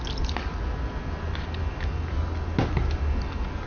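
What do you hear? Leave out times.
Broth poured from a plastic jug into a pan of tomato-stewed milkfish, liquid splashing and trickling into the stew, with a few sharp knocks of the spoon against the pan.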